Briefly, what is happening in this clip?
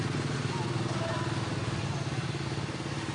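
Steady low hum of an engine running, with a few faint, short, high squeaks over it.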